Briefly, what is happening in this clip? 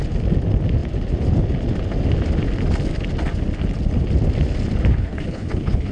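Mountain bike tyres rolling and crackling over dry fallen leaves and gravel on a downhill trail.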